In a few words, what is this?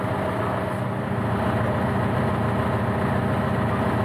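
tractor engine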